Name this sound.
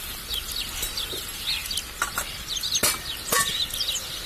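samovar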